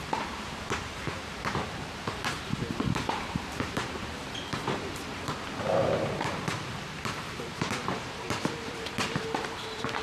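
Basketball dribbled on an outdoor asphalt court: sharp, irregular bounces, about one to two a second.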